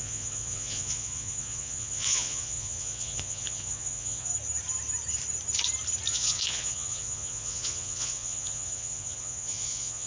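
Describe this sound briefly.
A steady, high-pitched chorus of insects buzzing without a break.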